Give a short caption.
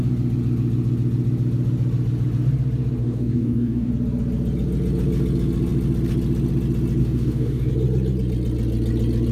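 1995 Lexus LS400's 4.0-litre V8 idling steadily, a low, even exhaust note.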